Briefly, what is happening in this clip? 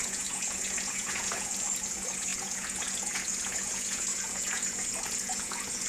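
Rainwater leaking through the ceiling, dripping and trickling steadily into plastic buckets, many small drips ticking over an even watery hiss.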